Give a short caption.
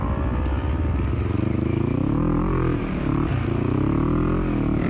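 ATV (quad bike) engine revving as it rides over sandy, hilly tracks, its pitch rising and falling repeatedly with the throttle.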